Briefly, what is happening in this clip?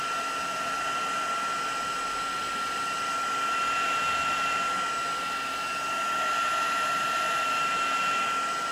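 Craft heat gun blowing steadily with a constant high whine over the rush of air. It is drying damp cardstock.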